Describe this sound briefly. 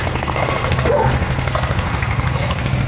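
A dog barking.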